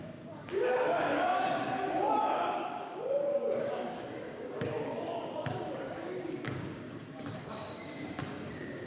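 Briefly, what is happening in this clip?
Basketball game on a hardwood gym court: the ball bouncing, short high sneaker squeaks and players shouting, all echoing in a large hall.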